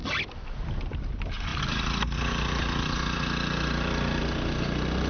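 Paddle splashing, then a small four-stroke outboard motor running steadily from about one and a half seconds in, pushing the kayak.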